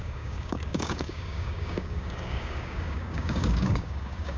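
Scattered knocks and clatter of junk being handled in a curbside scrap pile, with the largest clatter about three and a half seconds in, over the steady low rumble of an idling truck engine.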